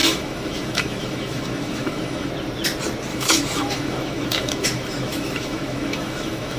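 Close-up mouth sounds of a person eating river snails by hand, sucking the meat out of the shells: scattered short slurps, smacks and clicks, the loudest about three and a half seconds in, over a steady low hum.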